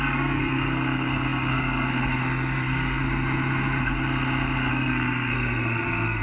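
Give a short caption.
A 2007 Yamaha FZ6's inline-four engine heard from on board at steady part throttle through bends, its pitch rising and falling gently.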